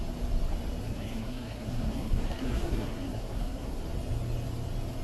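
Intercity bus heard from inside the cabin while driving: a steady engine drone over low road rumble, with a lower engine note coming in about four seconds in.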